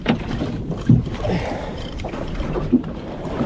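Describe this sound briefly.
Wind and water noise around a small open boat at sea, with a few short sharp knocks.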